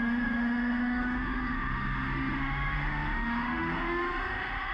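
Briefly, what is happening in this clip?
Yamaha R6's inline-four engine at racing revs, heard onboard over wind rush.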